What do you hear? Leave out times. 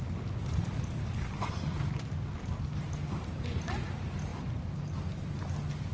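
Hoofbeats of a horse trotting on arena dirt, faint clicks over a steady low hum.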